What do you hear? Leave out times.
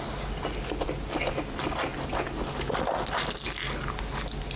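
Close-miked mouth sounds of a man eating fried instant noodles: slurping strands in off chopsticks and chewing, with wet smacks and clicks at irregular intervals. A faint steady low hum sits underneath.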